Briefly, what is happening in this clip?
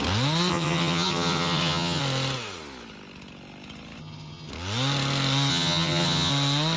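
Stihl MS 362 C two-stroke chainsaw, running on a dull, stretched chain.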